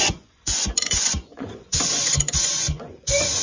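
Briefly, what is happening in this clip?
A run of mechanical clicks and rattles.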